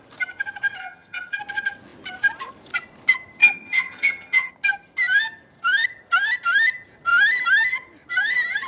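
Small wind instrument played in quick, short staccato notes, several a second, at first on one steady pitch. From about the middle it changes to quick upward-sliding notes, two or three a second, with a gobbling, bird-like sound.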